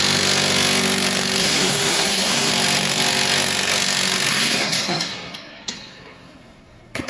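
Cordless impact wrench hammering the screw of a ball joint press, pressing a worn ball joint out of a Jeep's front steering knuckle. It runs steadily for about five seconds, then winds down, and a few short metal clanks follow near the end.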